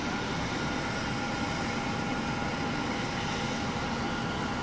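Parked Airbus A321 at the stand running steadily: a constant jet-turbine whine with a few steady high tones over an even rushing noise.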